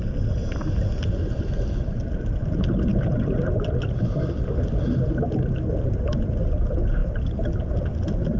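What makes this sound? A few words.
underwater bubbles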